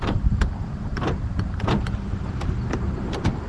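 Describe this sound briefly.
A car's door lock control clicked over and over, a dozen or so sharp clicks, with the lock failing to engage. A steady low rumble runs underneath.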